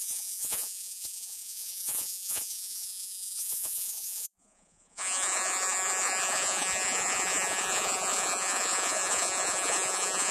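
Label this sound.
electric drill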